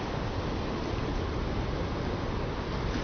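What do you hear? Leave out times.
The Rhine Falls: a steady, dense rush of a large mass of falling and churning water, heaviest in the low end, with no break or change.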